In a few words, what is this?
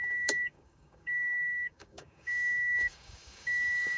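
warning chime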